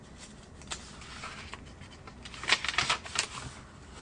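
Pages of a small Moleskin sketchbook being turned by hand: a light tap about a second in, then a quick cluster of crisp paper flicks and rustles a little past the middle.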